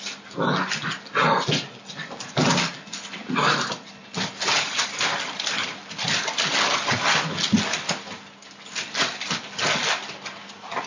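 Eight-week-old Entlebucher Mountain Dog puppies play-fighting, giving short dog vocalizations in irregular bursts as they wrestle and chase, mixed with scuffling on the floor.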